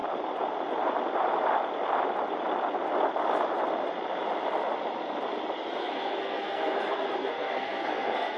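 Kubota L4508 tractor's diesel engine running hard under load as the stuck tractor tries to climb out of deep paddy mud, a steady noisy drone.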